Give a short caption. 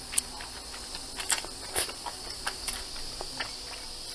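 Close-up eating sounds.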